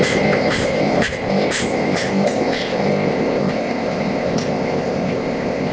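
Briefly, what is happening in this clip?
Hand hammer striking red-hot steel on an anvil.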